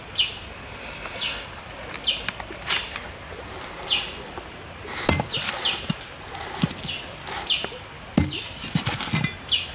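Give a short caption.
A heavy cleaver chopping raw eel on a wooden chopping block.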